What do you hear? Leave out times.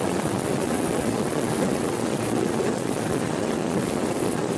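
Heavy rain falling steadily on a window.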